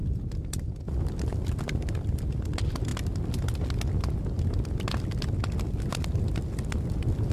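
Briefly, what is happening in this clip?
Wood fire burning in a fireplace.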